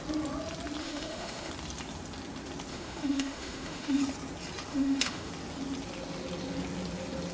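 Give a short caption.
Food sizzling in a pan as it is stirred, with three sharp clinks of the spoon against the pan.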